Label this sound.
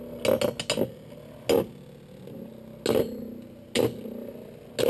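spinning top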